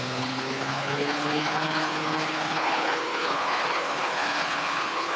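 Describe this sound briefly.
Mk2 Ford Cortina race car's engine running on a rolling road during a power run.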